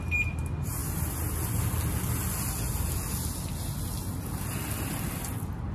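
Water spraying during a car hand wash: a steady hiss that starts about half a second in and stops near the end, just after two short high squeaks.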